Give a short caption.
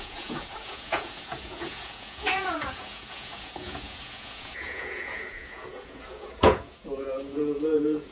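Wooden spoon stirring and scraping grated coconut as it parches in a hot aluminium pot, with a steady sizzle and small scraping clicks.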